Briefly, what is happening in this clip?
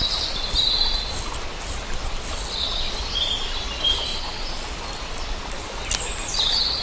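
Ceramic knife peeling kiwi skin and cutting the fruit on a wooden cutting board, with a few light knocks as knife and peeled pieces touch the board.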